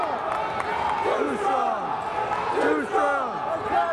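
Many voices shouting and calling out at once, a crowd of people yelling encouragement over each other in a large echoing gym.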